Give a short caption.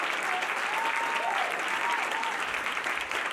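Audience applauding.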